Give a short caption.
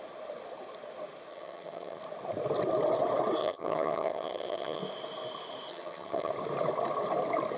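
Scuba diver breathing through a regulator, heard underwater.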